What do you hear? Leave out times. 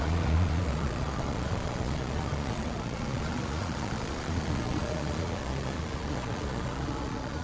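City street traffic.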